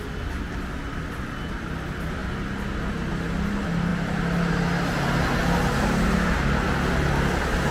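City road traffic: cars passing with a steady low engine hum that grows louder through the second half.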